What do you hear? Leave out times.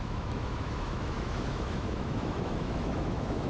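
Car driving, a steady low rumble of road and engine noise.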